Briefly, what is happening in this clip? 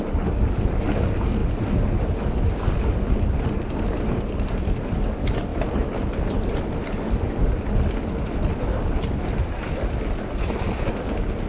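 An off-road vehicle running over a rough trail: steady engine sound mixed with heavy wind rumble on the microphone, with frequent short knocks and rattles throughout.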